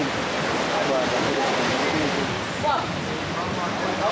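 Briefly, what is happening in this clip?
Steady rushing outdoor background noise, with faint distant voices now and then.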